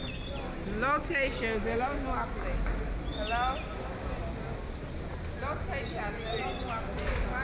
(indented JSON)
{
  "title": "Arad, Israel - Public square in Arad",
  "date": "2005-04-11 13:11:00",
  "latitude": "31.26",
  "longitude": "35.21",
  "altitude": "606",
  "timezone": "Asia/Jerusalem"
}